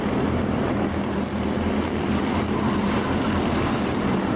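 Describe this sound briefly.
A pack of small stock-car-style race cars running flat out around a tight indoor arena track, their engines making a constant, loud din.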